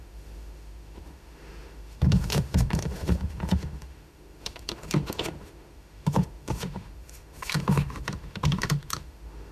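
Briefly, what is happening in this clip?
Plastic makeup compacts and palettes clicking and knocking as they are handled, set down and stacked, in irregular clusters with short pauses between.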